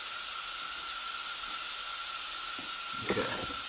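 Steady background hiss with a faint steady tone, broken about three seconds in by one short knock: a first light hammer tap on a flat-ended drift set against a seized brake caliper piston clamped in a bench vise.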